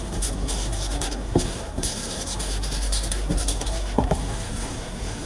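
Felt-tip permanent marker writing on paper: a run of short, uneven scratchy strokes as the letters are formed, with a few light taps of the tip, two of them close together about four seconds in.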